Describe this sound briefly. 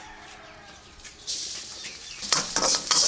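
Chopped aromatics frying in hot oil in a wok.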